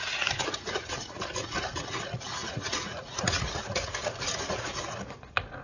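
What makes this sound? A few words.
batter mixing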